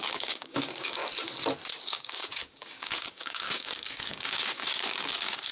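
Thin clear plastic film crinkling and crackling irregularly as it is pulled and slid off a new tablet.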